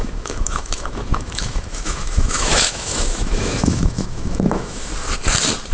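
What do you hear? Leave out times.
A bundle of crisp rolled snack sticks bitten into and chewed close to a clip-on microphone.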